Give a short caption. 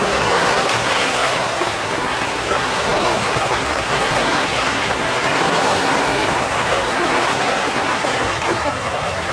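Steady rush of water, small waves washing and lapping, swelling and easing now and then.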